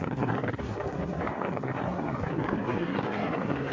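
Wind buffeting the microphone of a phone filming from a moving vehicle, a steady loud rush with rapid flutter, over the vehicle's running and road noise.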